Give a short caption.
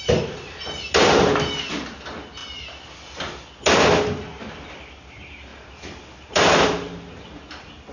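Corded electric staple gun firing staples through chicken wire into a wooden frame.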